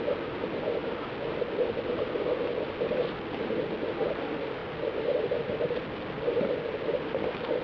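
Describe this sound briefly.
Steady background hiss with a few faint, sharp clicks.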